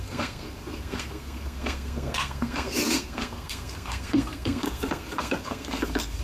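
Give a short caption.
Close-up crunching and chewing of a cabbage-leaf wrap of spicy pounded cucumber salad.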